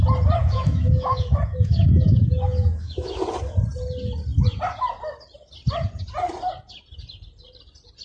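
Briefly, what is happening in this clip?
Sharp taps and knocks of a mason's trowel on stone blocks as a stone wall is laid.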